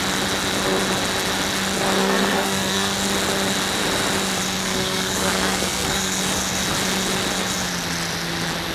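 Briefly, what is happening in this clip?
Electric motor and propeller of a HobbyZone Super Cub S RC plane running in flight, heard up close from a camera mounted on the plane.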